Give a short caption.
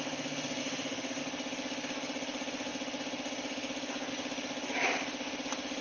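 A motor runs steadily with a constant hum.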